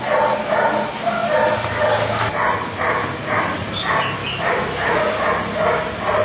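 A black dog barking over and over in an even rhythm, about two to three barks a second.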